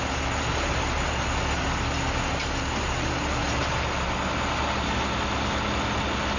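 Utility bucket truck's engine running steadily, with a faint click or two from the work on the pole.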